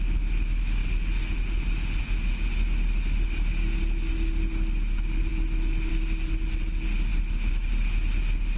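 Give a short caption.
Car driving steadily along a road: continuous engine and tyre noise with a heavy low rumble of wind on the outside-mounted camera.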